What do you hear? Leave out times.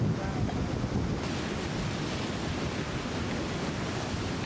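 Wind buffeting the microphone in gusts, over the steady rush of a fast mountain river.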